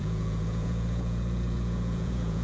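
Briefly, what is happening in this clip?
A sport motorcycle's engine running at low, steady revs at low road speed.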